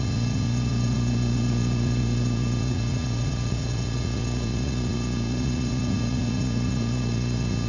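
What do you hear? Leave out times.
Steady electrical hum with a faint hiss, unchanging throughout, with no other sound.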